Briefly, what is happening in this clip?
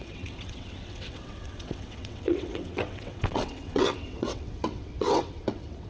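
Gram flour (besan) frying in ghee in a kadhai with a faint steady sizzle.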